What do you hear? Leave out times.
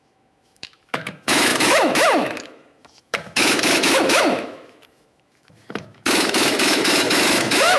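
Air impact wrench hammering lug nuts loose.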